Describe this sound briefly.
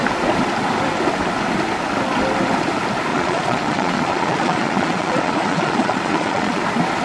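Shallow rocky stream running fast over and between stones, a steady, even rush of water.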